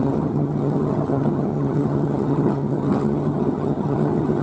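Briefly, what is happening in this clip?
Heritage electric tram running along its track, heard from on board: a steady rumble of wheels and running gear.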